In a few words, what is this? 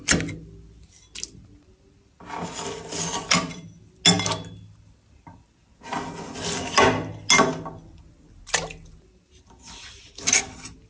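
wax scraping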